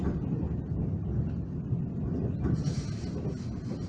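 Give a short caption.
Taiwan Railways express train running at speed, heard from inside the carriage as a steady low rumble.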